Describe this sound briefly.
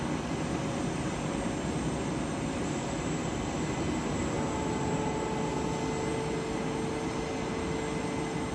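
Blue Angels F/A-18 Super Hornet jet engines running at ground idle.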